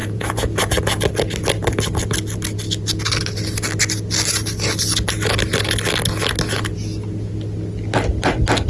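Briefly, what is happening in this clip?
A small metal tool scraping and scratching pressed eyeshadow and blush powder out of the pans of a plastic makeup palette, with stretches of fine scratching broken by sharp clicks and taps of the tool against the pans.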